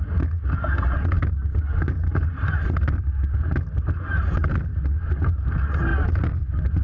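Water rushing and splashing along the bow of a racing rowing eight, with heavy wind buffeting on the microphone. A surge of water noise comes back about every one and a half to two seconds, in time with the crew's strokes, over many sharp ticks of spray.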